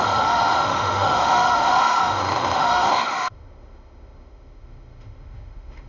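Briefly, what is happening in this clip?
The 4.6 cc nitro glow engine of a four-wheel-drive RC monster truck running, its pitch rising and falling again and again as the throttle is blipped while it drives.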